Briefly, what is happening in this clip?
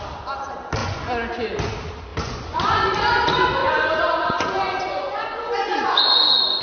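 A basketball bouncing repeatedly on a gym floor, with players' shouts and voices echoing in a large hall.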